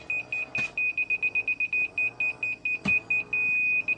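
Laser receiver on a grade rod beeping as it picks up a rotating laser level's beam: rapid beeps at one high pitch, changing to a continuous tone about three and a half seconds in, the receiver's signal that it sits on grade with the beam. Two short knocks, about one and three seconds in.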